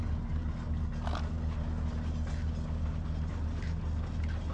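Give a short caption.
Steady low drone of an engine or motor running, with a few faint clicks over it.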